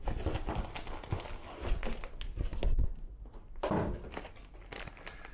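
Clear plastic kit parts bags crinkling and rustling as they are handled and pulled out of the box, with two louder rustles around the middle.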